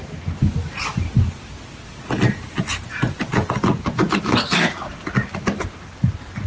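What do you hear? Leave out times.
A Chiweenie (Chihuahua–dachshund mix) rolling and rubbing itself along a carpet to dry off after a bath: irregular scuffing and rustling of fur on carpet with soft thumps as it flops about.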